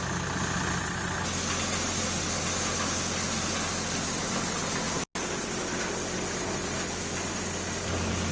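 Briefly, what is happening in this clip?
Diesel tractor engines running steadily alongside a working threshing machine, a continuous mechanical drone.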